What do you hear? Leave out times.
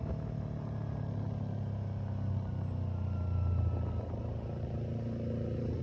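Yamaha YZF-R25's parallel-twin engine running through an aftermarket Tiger exhaust while being ridden. Its pitch climbs and drops again and again.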